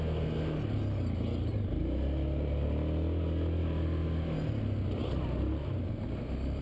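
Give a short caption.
Yamaha Grizzly 450 ATV's single-cylinder four-stroke engine running under way on a dirt trail, its pitch rising and falling again and again as the throttle is opened and eased off.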